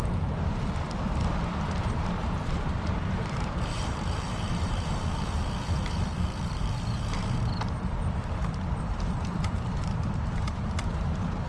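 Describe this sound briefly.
Steady low rumble of road and wind noise from travelling along at speed, with no clear change through the stretch.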